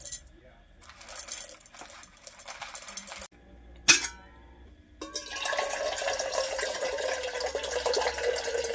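Whole coffee beans poured from a bag into a stainless steel canister, rattling irregularly. After a sharp click about halfway through, water runs from the spigot of a Berkey gravity water filter into a stainless steel kettle, with a steady ringing tone that slowly falls in pitch as it fills.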